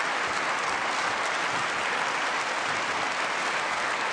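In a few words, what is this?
applause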